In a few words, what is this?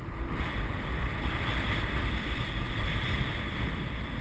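wind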